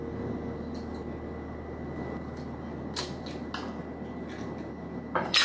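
Eggs being cracked and their shells pulled apart over a ceramic mug: a few light clicks and knocks, with a louder knock about five seconds in, over a steady low hum that stops shortly before the end.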